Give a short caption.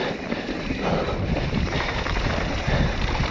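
Mountain bike descending a dry, dusty dirt trail at speed: wind buffeting the helmet or handlebar camera's microphone, tyres running over loose dirt and stones, and the bike clattering with irregular knocks over the bumps.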